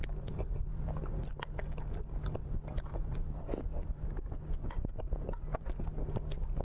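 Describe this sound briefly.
Close-miked eating sounds: many sharp wet mouth clicks and smacks while a person eats a soft chocolate cream dessert by the spoonful.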